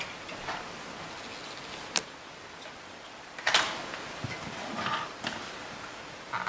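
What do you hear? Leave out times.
LEGO Technic pin coupling turned by hand, its plastic pins and beams clicking and rattling in several short bursts.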